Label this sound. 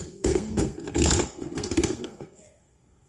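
pens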